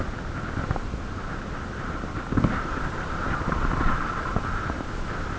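Bicycle being ridden, heard muffled through a waterproof camera case, with faint irregular ticks from the bike. This is a ticking noise of unknown cause that the rider wants a bike shop to trace.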